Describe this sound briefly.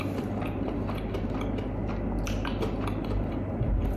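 Close-miked chewing and crunching of crispy fried chicken, with many small crackling clicks as the crisp coating is pulled apart by hand, over a steady low hum.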